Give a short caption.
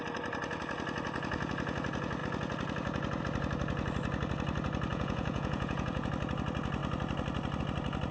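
Kubota RT120 single-cylinder diesel on a two-wheel walking tractor running steadily under load as it works a flooded rice paddy.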